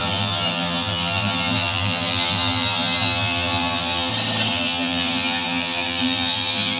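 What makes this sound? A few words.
truck engine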